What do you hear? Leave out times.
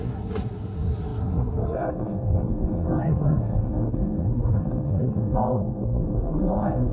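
Strong wind buffeting the microphone in a steady low rumble on a rocky seashore.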